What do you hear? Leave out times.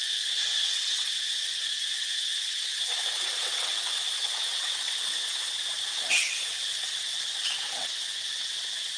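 Steady, high-pitched insect chorus droning without a break.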